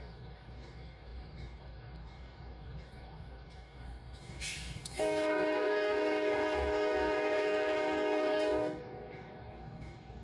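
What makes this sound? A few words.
train horn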